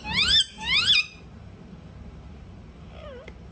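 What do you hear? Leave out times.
Indian ringneck parakeets calling.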